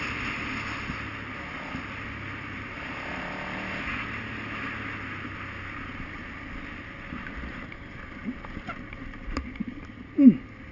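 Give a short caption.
KTM 990 Adventure's V-twin engine running under way on a dirt track, mixed with wind rushing over the helmet camera.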